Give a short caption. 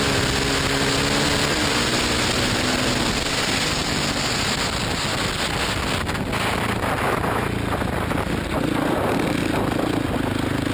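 Dirt bike engine racing hard, heard from the rider's helmet camera, its pitch rising and falling repeatedly as the throttle is worked, over a steady rush of noise.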